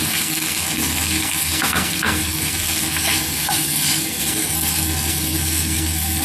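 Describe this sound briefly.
Chopped onion, tomato and green capsicum sizzling in hot oil in a frying pan while a wooden spatula stirs them.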